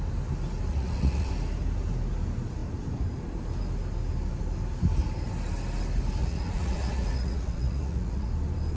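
Steady low rumble of a car driving along a street: road and engine noise from the moving vehicle, with a couple of small bumps, one about halfway through and one near the end.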